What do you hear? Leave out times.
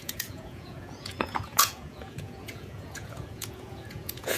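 Cooked crab shell being cracked and picked apart by hand, with close-up chewing.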